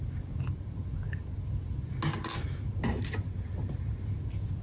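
Small plastic clicks as the screw cap of a plastic ink sample vial is worked off: two sharp clicks a little over two seconds in and another about a second later, over a faint low hum.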